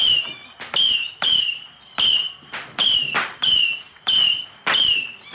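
A firework going off at ground level, firing a steady rapid series of loud cracks, about two a second, each with a short high whistle that dips slightly in pitch.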